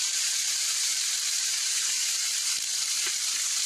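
Barracuda fish rolls sizzling steadily in oil in a frying pan as their skin browns.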